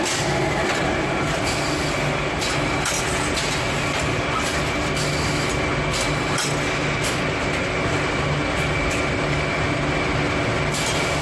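Automatic bag-closing machinery on a drum-packing line running with a steady hum, with scattered sharp clicks and knocks as its arms gather and twist the liner bag shut.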